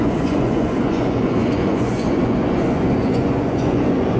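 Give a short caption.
R179 subway train pulling out of an underground station: a loud, steady rumble of steel wheels on rail, with scattered sharp clicks as the wheels cross rail joints.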